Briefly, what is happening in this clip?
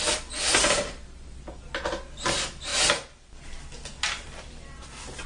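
Flat-pack drawer panels being handled and fitted together by hand: irregular scrapes and rubs of board against board, with light knocks.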